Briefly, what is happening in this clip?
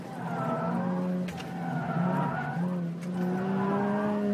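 Car engine revving hard through an autocross run.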